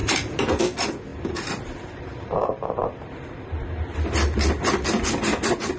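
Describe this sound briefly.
Hand ratchet on an extension clicking rapidly as the 17 mm bolts of an engine side mount are run down, in two long runs of clicks with scattered metal knocks between.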